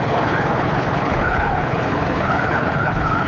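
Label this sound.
vehicle horn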